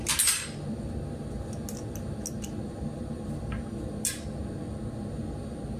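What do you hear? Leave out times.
Steady low hum of a laboratory fume hood's ventilation, with a few light clinks and taps as an airbrush and glassware are handled.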